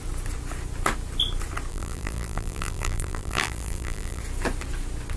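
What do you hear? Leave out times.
Tarot cards being handled and laid on a cloth-covered table: soft slides and light taps, with two sharp clicks.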